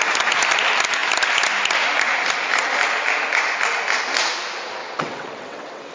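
Spectators applauding, the clapping dying away over about four seconds. About five seconds in, a table tennis ball is struck once as a rally begins.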